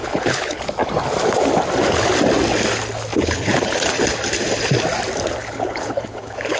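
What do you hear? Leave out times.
Water splashing and sloshing in a shallow stream as a hooked fish thrashes at the surface beside a rubber landing net and is brought in, with wading through the water.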